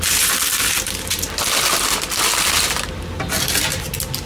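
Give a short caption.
Small plastic bags of diamond painting drills crinkling and rustling as they are handled and packed into a larger Ziploc bag, in irregular bursts with short pauses.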